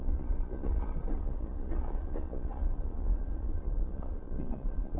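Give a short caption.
Double-stack intermodal container train rolling slowly past on the track: a steady rumble of the freight cars, with scattered clicks and squeaks from the wheels and couplers.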